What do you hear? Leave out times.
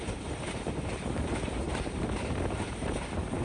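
Passenger train in motion, heard from one of its coaches: the steady running noise of steel wheels on the rails.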